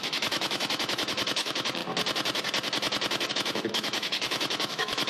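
SB7 spirit box sweeping rapidly through radio frequencies: a loud, fast, evenly chopped stream of radio static.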